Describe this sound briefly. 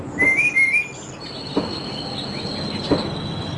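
A caged songbird singing: short chirped phrases repeated again and again.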